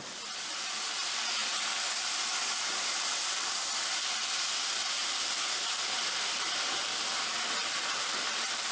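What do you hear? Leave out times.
Udon noodles and shredded cabbage sizzling as they are stir-fried in an enameled cast-iron pan.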